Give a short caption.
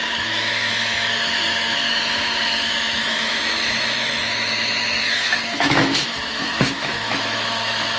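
Electric heat gun running with a steady fan rush as it warms the cut flaps of a PVC T-fitting to soften them for bending.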